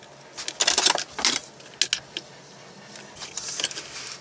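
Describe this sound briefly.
Small metal hardware and tools handled on a workbench: screws and parts rattling in a plastic organiser, with scattered clicks and scrapes.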